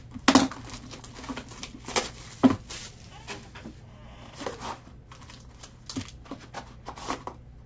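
Cardboard trading-card box being opened and a foil-wrapped card pack handled: tearing and crinkling, with a few sharp knocks and taps, the loudest in the first three seconds.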